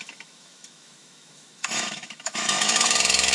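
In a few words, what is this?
chainsaw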